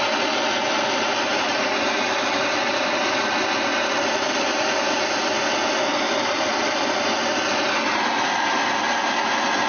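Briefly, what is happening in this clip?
Handheld blow torch burning steadily, its flame held on a 3D printer hot end to melt off hardened PLA.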